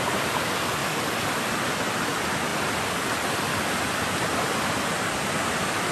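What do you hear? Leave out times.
Waterfall pouring into its pool and a stream rushing over rocks below it, a loud, steady rush of water.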